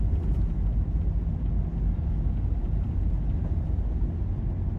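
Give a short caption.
Steady low road and drivetrain rumble inside the cabin of a 2020 Toyota 4Runner driving along a country road.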